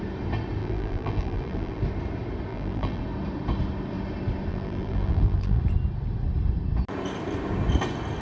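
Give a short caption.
Passenger train of LHB coaches rolling past close by: a steady rumble with the wheels clicking over rail joints.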